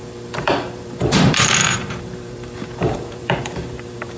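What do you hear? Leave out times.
Wooden tee-shaped pegs of a triangle peg-jumping board game clicking against the wooden board and the table top as they are jumped, pulled out and dropped: scattered light taps.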